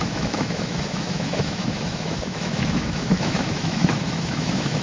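Dog sled moving over packed snow: steady scraping of the runners, with wind buffeting the microphone.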